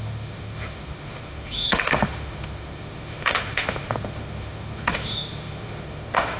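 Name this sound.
knocks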